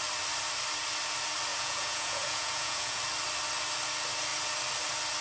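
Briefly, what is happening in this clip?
A running electric motor gives a steady whirring hiss with a faint hum, holding level throughout.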